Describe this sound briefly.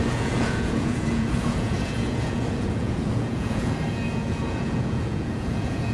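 Double-stack intermodal well cars rolling past on jointed track.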